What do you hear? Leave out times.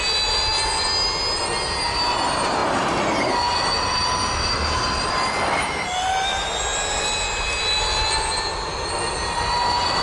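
Porsche 99X Electric Formula E car's electric drivetrain whining over tyre noise. The whine rises in pitch as the car accelerates and falls as it slows, over several pass-bys.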